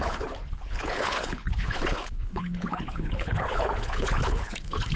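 Shallow seawater splashing and sloshing in uneven swishes, as someone wades through it.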